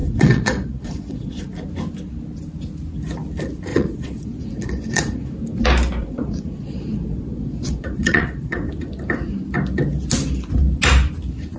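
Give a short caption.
Screwdriver and small screws clicking and scraping against the cast-iron motor housing of a Hitachi bench grinder as the cord clamp and switch plate screws are worked loose, in scattered short taps.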